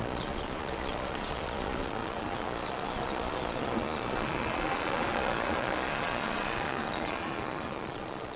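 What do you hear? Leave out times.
Dassault Falcon 7X's three rear-mounted Pratt & Whitney Canada PW307A turbofans at taxi power, a steady rushing jet whine as the jet taxis away.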